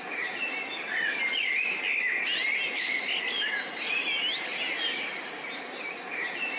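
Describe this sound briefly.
A chorus of small birds chirping and singing.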